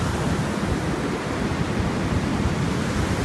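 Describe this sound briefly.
Water pouring over a dam's spillway crest: a steady, loud rush of falling water.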